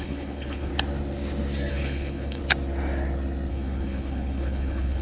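Small motor on a fishing kayak running with a steady low hum and a few steady tones above it. A couple of brief sharp clicks about one second and nearly three seconds in.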